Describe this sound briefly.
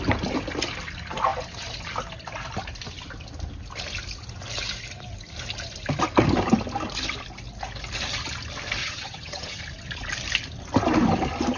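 Water poured from a plastic scoop over a baby monkey, splashing and trickling onto a wet concrete floor, in irregular pours and splashes that come and go.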